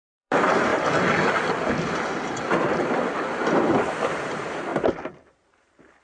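Kayak hull dragged through dry grass and over gravel, a rough scraping rustle, with a sharp knock about four and a half seconds in before it stops suddenly.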